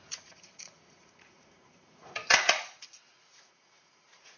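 A Case pocketknife clatters down onto a stainless steel compartment tray about two and a half seconds in, with a short metallic ring. Before that there are two light clicks from the knife trimming the corner of a foil pouch.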